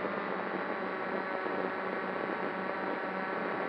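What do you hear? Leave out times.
Multirotor drone's electric motors and propellers whirring, heard from its on-board camera, with a stack of tones wavering up and down as the motors change speed. It is climbing with a maximum payload of dual batteries.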